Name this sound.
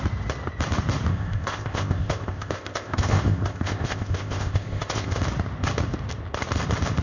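firecrackers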